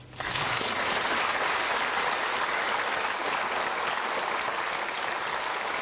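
The last guitar and vocal note of a romance fades out, and about half a second in the audience breaks into loud, sustained applause.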